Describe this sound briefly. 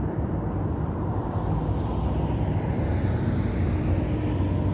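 Cars passing on a nearby road over a steady low rumble.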